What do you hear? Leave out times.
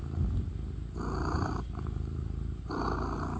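Black-and-white domestic cat purring steadily right at the microphone, the purr swelling and easing in a regular rhythm with its breaths.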